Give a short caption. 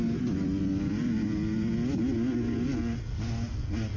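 Off-road dirt bike engine under way on a race trail, the revs rising and falling again and again with throttle and gear changes.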